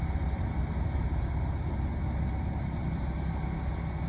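Diesel engines of KiHa 261 series express diesel multiple units running at a standstill or crawl, a steady low rumble.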